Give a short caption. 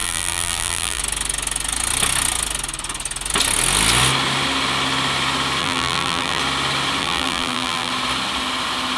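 Mahindra 575 XP tractor's four-cylinder diesel engine running hard under load as the tractor climbs a sandy slope.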